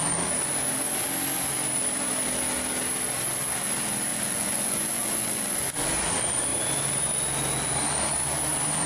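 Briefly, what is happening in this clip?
Diesel race truck engine running at high revs during a tyre-smoking burnout, loud and steady.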